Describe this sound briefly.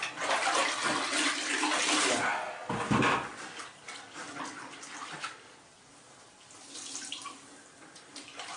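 A grout sponge being rinsed out in water.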